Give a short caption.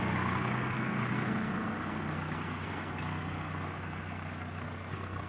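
Tractor engine running steadily.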